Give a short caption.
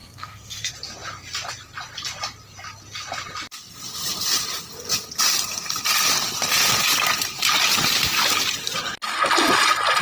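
Footsteps wading through shallow water.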